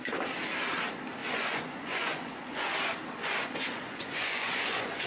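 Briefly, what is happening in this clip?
Wooden-handled clothes brush swept over a felted wool coat in repeated short strokes, each a soft scratchy swish.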